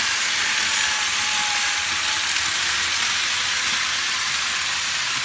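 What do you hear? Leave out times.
Märklin 3054 BR 103 HO model electric locomotive running on C-track pulling a rake of passenger cars: a steady whirring hiss of the motor and wheels on the rails.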